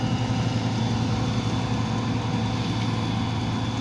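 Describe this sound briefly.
John Deere 2266 combine harvester running while cutting rapeseed.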